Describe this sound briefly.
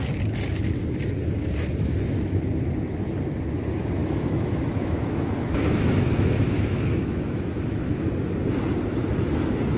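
Rough sea surf washing over rocks: a steady rush of water, rising several times as bigger waves break.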